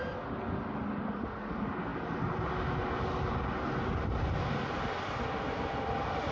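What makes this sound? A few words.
fire truck siren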